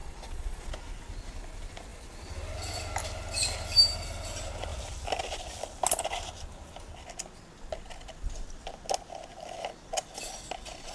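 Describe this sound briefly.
Metal coins clinking and scraping as a hand picks them up and shifts them around a pile on newspaper, with short clicks throughout and a couple of brief bright rings, over a steady low background rumble.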